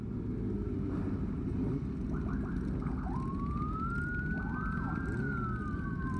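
A siren wailing: a few short chirps, then from about two and a half seconds in two overlapping tones that rise slowly and sink back down. Under it runs the steady low rumble of the group's Kawasaki ZX25R motorcycles and wind.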